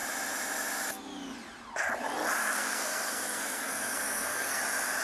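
Pressure washer spraying through a foam cannon: a steady hiss of soapy spray over a steady hum. The spray stops for under a second about half a second in, then starts again.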